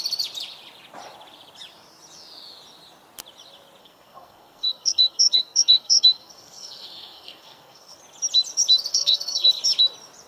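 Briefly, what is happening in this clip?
Songbirds singing.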